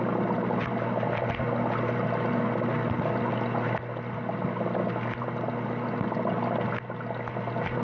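Aquarium heard underwater: the tank's pump hums steadily with a noisy bubbling wash and a few sharp clicks.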